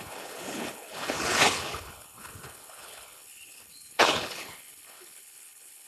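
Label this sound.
tent fabric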